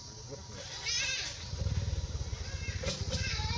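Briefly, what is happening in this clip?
Macaques calling: several short high-pitched calls that bend in pitch.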